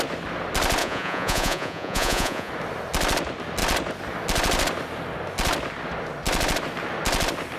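HK-93 rifle in 5.56 firing single shots in steady succession, about thirteen over ten seconds at slightly uneven intervals of under a second. Each report is followed by echo that fills the gap before the next.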